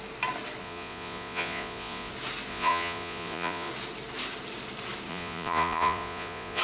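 Chopped okra and onion frying in a metal kadai with a steady low sizzle over a lowered flame, while a spatula stirs them, giving a few light scrapes and taps on the pan and two sharp knocks against it near the end.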